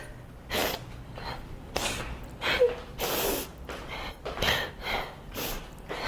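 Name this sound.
sniffling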